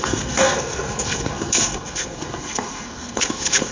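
Tennis balls being hit with a racket and bouncing on the court: a series of sharp knocks, the loudest about half a second in.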